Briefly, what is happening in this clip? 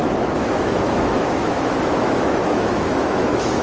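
Steady rushing noise, even throughout.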